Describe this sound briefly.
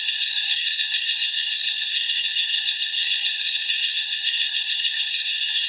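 Fire alarm sounder sounding a continuous, rapidly pulsing high-pitched alarm tone, set off by a detector during a system test.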